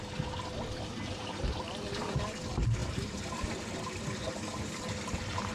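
Soft trickling of water under a faint steady hum, with two dull knocks about two and a half and three seconds in.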